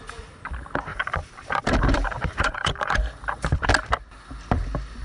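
Irregular sharp clicks and knocks, several a second, over a rumbling handling noise on the microphone of a camera carried by a moving airsoft player.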